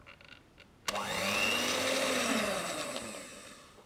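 Electric hand mixer beating thick whipped cream. It starts suddenly about a second in, its motor whine rising in pitch, then slows and fades out near the end as it winds down.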